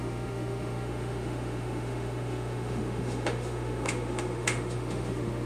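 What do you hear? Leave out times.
Steady hum of a running electric fan.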